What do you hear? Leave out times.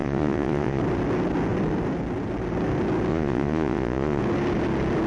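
Go-kart engine heard from onboard, loud and running hard at racing speed, its pitch wavering up and down.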